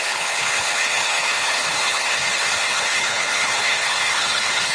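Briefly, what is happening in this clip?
A blower running steadily: an even rushing hiss of air with a faint high whistle held throughout.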